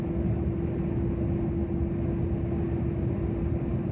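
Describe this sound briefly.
Steady road and engine noise of a vehicle cruising at motorway speed, heard from inside the vehicle.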